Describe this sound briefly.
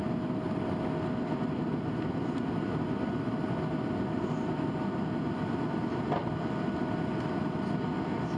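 Airbus A220-300 cabin noise during the takeoff climb: its Pratt & Whitney PW1500G geared turbofans running at high thrust, heard over the wing as a loud, steady rumble with a few held tones above it.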